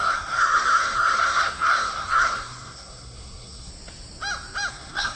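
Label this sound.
crow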